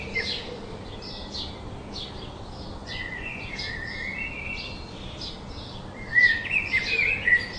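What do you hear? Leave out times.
Small birds chirping and twittering.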